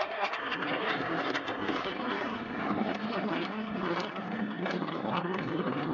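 Twin General Electric F404 turbofan engines of a CF-18 Hornet fighter jet, a loud steady jet roar as the aircraft climbs steeply.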